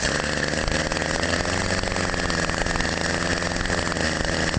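Shindaiwa two-stroke brush cutter engine running steadily.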